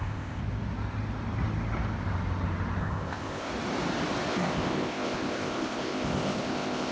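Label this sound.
surf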